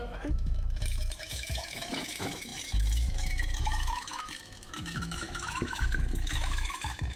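Ice cubes clinking and rattling against a glass carafe while a drink is poured from it into a glass, with the splash of the pouring liquid, in a string of small clicks.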